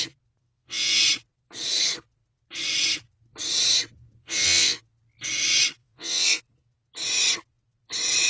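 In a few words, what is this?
barn owl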